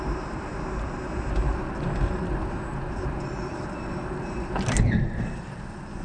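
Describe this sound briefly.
Car driving on a city street, heard from inside the cabin: steady engine and tyre rumble.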